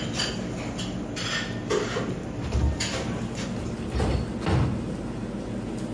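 Scattered knocks and clatter, like utensils and dishes being handled during food preparation, with one much louder thump about four seconds in.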